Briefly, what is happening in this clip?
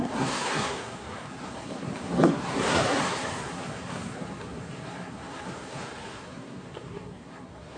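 Choppy sea and wind.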